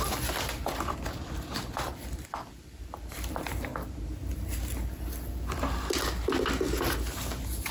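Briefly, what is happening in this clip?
Paper pages of a handmade junk journal rustling and crinkling as they are turned and handled, with scattered soft taps and clicks.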